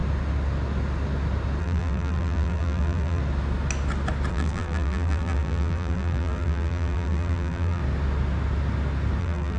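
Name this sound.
hum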